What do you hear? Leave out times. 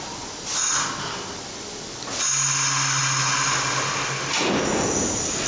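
R62A subway train pulling out.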